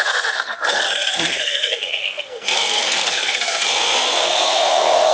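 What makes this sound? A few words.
jigsaw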